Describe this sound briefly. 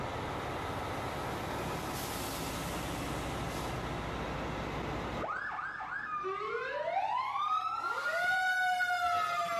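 Fire trucks' diesel engines running in the station bay.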